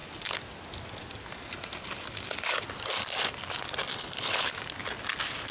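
Dry, papery onion skin being peeled and torn off by hand, in several short crackling, crinkling bursts, the loudest around the middle.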